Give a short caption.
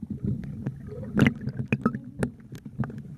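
Water sloshing and lapping right at a phone's microphone from a kayak, heard as an uneven muffled rumble with many small knocks and splashy clicks.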